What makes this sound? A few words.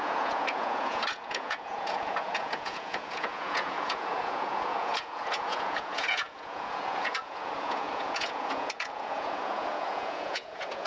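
metal parts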